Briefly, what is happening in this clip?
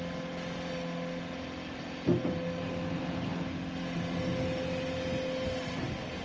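Bobcat S590 skid-steer loader's diesel engine running steadily as the machine drives and turns.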